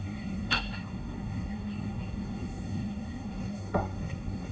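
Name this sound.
smoking gun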